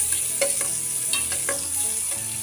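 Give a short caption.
Butter melting and sizzling in a stainless steel pot over a gas flame, a steady hiss, while a metal spoon stirs it and now and then clicks and scrapes against the pot.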